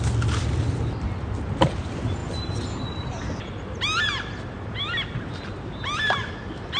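German shepherd whining on the bank in short, high, rising-and-falling whines about once a second, starting about 3.5 s in: the impatient, frustrated whining of a dog left waiting to play. A single sharp click about 1.5 s in.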